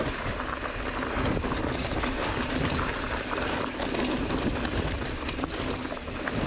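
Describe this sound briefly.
Mountain bike descending a loose, rocky dirt trail: wind rushing over the camera microphone, with the tyres crunching over gravel and the bike rattling in a steady stream of small knocks.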